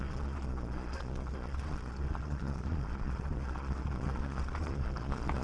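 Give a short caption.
Mountain bike rolling fast down a dirt trail: a steady rush of knobby tyres crackling over dry leaves and rocks, with the bike rattling and wind buffeting the microphone.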